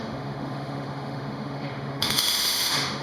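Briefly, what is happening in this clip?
Wire-feed welder tacking steel gate bars.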